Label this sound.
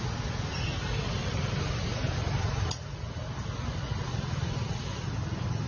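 background noise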